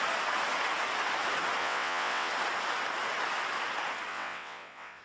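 Snooker audience applauding a successful long pot, steady at first and dying away near the end.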